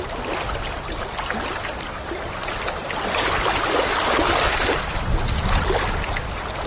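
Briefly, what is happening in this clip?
Water lapping and trickling along the hull of a slowly moving boat on a calm river.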